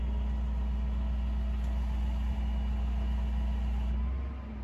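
Bucket truck's engine idling with a steady low drone.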